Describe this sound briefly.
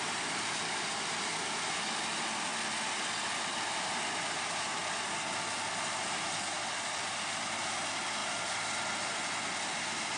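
John Deere S680 combine harvester running while harvesting.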